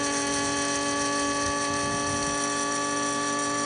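Krups electric spice and coffee grinder running, grinding fennel seeds and crushed red pepper flakes: a loud, steady motor whine at full speed.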